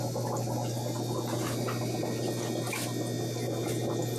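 Aquarium air bubbling and gurgling up a sponge filter's lift tube, with a steady low hum underneath and a few faint ticks.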